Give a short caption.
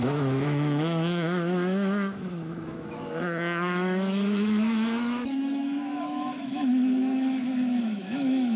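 Fiat Punto Super 1600 rally car's 1.6-litre four-cylinder engine revving hard under full acceleration. Its pitch climbs in each gear and drops at each shift.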